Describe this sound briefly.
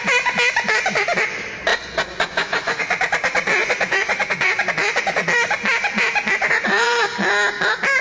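Duck call blown by hand in a long calling sequence: rapid runs of quacks with a few short breaks, the sequence used to work a responding duck down to the water.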